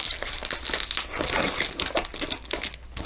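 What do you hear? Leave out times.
Scissors cutting at yellow plastic packing tape on a cardboard box, with the plastic crinkling and tearing in a run of short snaps and crackles.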